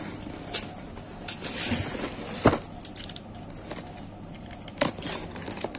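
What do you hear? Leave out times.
Scattered sharp clicks and knocks, about five of them at irregular moments, over a low rustling noise.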